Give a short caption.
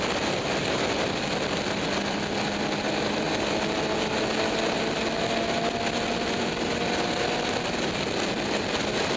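Racing car at full speed heard from a bonnet-mounted onboard camera: heavy wind noise over the microphone with the engine note underneath.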